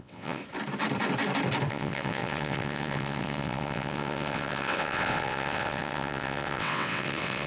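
Electric jigsaw cutting through a fiberglass sailboat deck, starting about half a second in and running steadily as it cuts.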